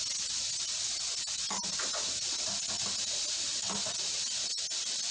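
Thin-sliced carne asada sizzling on an indoor tabletop grill as a steady hiss. Two short clicks come about one and a half and three and a half seconds in as metal tongs move the meat.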